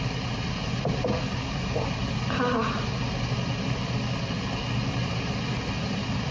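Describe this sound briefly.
A steady low mechanical hum, like a motor running, with a few small knocks and clicks over it.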